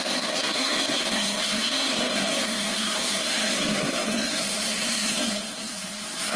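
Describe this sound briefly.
Wood lathe spinning a thin-walled wooden goblet while a hand-held turning tool cuts into it.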